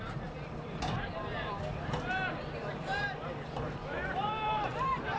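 Players and spectators shouting across a rugby field, a string of short raised calls from about a second in, over a steady low hum.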